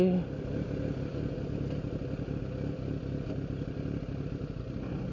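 Sport motorcycle engine running at a steady low speed while being ridden.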